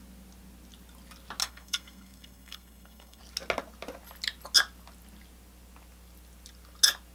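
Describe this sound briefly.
Close-up eating sounds: chewing, with irregular sharp clicks and cracks of crab shell being broken and picked apart.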